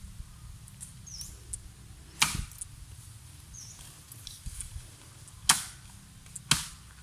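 Three sharp chopping strikes of a blade biting into bamboo, the first about two seconds in and two more close together near the end, with a few faint short high chirps between them.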